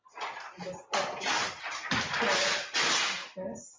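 A large sheet of freezer paper rustling and crinkling as it is handled and pressed against a painting on paper, in several loud stretches about a second long.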